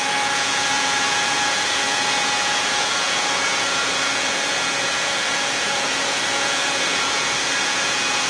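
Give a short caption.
Circular knitting machines running at steady speed: a loud, even mechanical whir with several constant whining tones and no change in pace.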